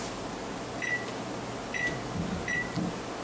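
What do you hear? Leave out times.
Electric range's oven control panel beeping as its buttons are pressed to set the bake temperature to 375 degrees.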